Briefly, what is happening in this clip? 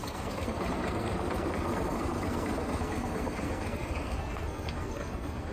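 An old farm tractor's engine runs steadily at idle.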